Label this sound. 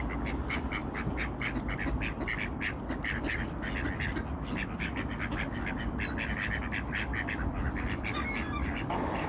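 duck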